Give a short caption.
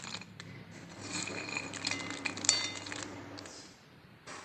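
A few faint clinks and light knocks of cut pigeon pea pods being handled on a ceramic plate.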